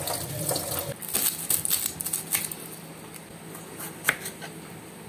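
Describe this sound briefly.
A kitchen knife slicing onion and tomato on a plastic cutting board.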